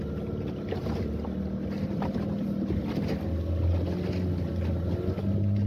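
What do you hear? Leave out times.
Yamaha 15 hp outboard motor driving a small fibreglass boat through choppy sea.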